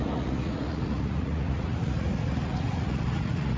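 Steady low rumble of a car and street traffic, with no clear events standing out.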